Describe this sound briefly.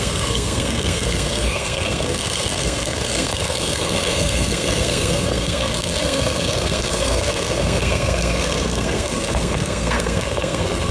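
Chicken sizzling faintly in a pot as it stews, a low, even hiss.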